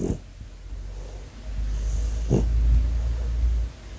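A French bulldog breathing faintly through its nose, with a couple of short snuffles, one near the start and one about halfway.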